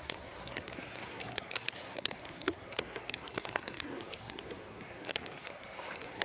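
Lake water sloshing and splashing close to the microphone as people wade through it chest-deep, with irregular sharp splashes and wind on the microphone.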